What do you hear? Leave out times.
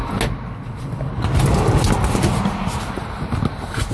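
Snap fasteners on a convertible top's interior trim material being pressed back into place by hand.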